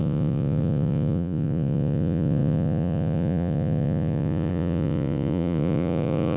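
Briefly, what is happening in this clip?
Twin-turbo 2023 Ford F-150 engine pulling steadily while driving, heard from inside the cab.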